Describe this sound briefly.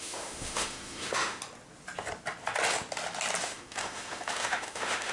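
Panini Chronicles football card packs and their wrapping being handled, crinkling in bursts and tearing open, with a few sharp clicks of the packs and box being set down.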